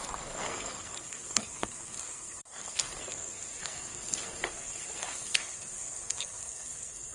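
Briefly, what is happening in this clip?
Shallow muddy paddy water splashing and sloshing in irregular bursts as a person wades and gropes through it by hand. Under it runs a steady high-pitched drone of insects.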